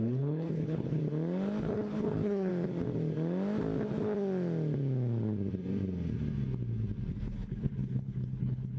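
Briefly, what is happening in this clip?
The modified 2.0 litre Pinto four-cylinder engine of a 1978 Ford Capri, heard at its exhaust tailpipe.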